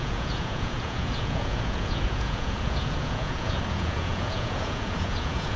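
Steady city traffic noise, a constant low rumble with hiss, with faint high chirps recurring about once a second.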